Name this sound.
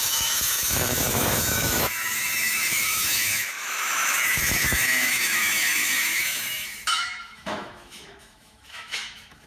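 power tool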